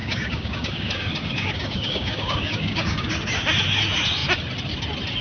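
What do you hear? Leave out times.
Egret chicks begging at the nest: a fast, continuous ticking chatter.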